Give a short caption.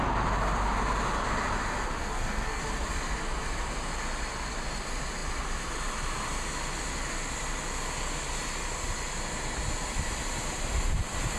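Road traffic passing on an open road: vehicles go by in waves that swell and fade.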